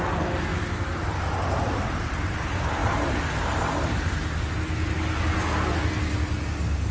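Car driving in road traffic: a steady low engine and road rumble, with the tyre and traffic noise swelling and fading a few times as other vehicles go by.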